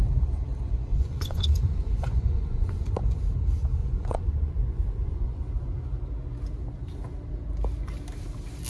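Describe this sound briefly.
Volkswagen Beetle rolling slowly, heard from inside the cabin: a steady low rumble of engine and tyres, with a few light clicks and rattles scattered through it.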